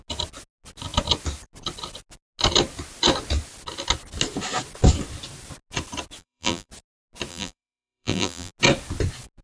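Snap-off utility knife blade scoring a line into leather on a cutting mat: faint, irregular scratches and ticks, with louder clicks near three and a half seconds in and again near the end. It is a shallow first pass that scores the leather without cutting through.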